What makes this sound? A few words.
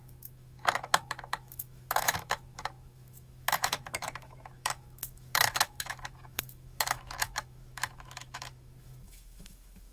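drill and wrenches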